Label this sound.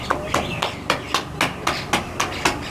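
dough patting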